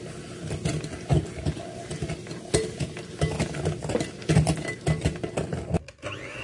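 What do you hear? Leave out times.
Electric hand mixer beating egg yolks and sugar in a glass bowl.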